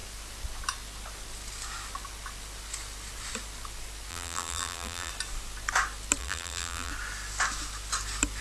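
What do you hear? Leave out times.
A dozen or so light clicks and taps from small hard objects being handled, scattered irregularly, over a steady low hum.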